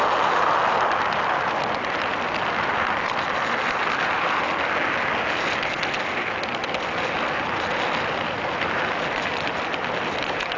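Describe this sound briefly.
Garden-railway train rolling steadily along its track, the wheels running on the rails in a continuous rumbling hiss, heard right on the moving train.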